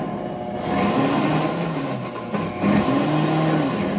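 WantJoin commercial blender running on its smoothie program under its soundproof shield, blending a thick hummus mix. The motor's pitch repeatedly swells up and drops back as the program varies the speed.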